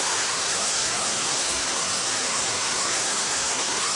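Steady rushing of an indoor waterfall, an even wash of falling water with no breaks.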